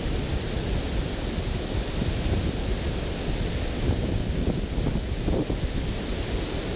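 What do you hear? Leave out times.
Water pouring over a concrete dam spillway in a loud, steady rush.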